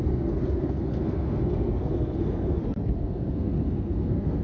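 Steady jet airliner cabin noise from a seat beside the engine, engine and rushing air together, during the descent toward landing. A faint click comes about two and a half seconds in.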